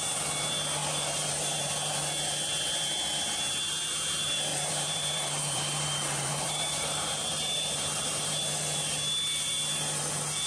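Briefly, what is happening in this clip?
Cordless Flex rotary polisher running steadily, spinning a 5-inch rotary brush that scrubs a leather car seat sprayed with cleaner. A constant motor hum with hiss over it.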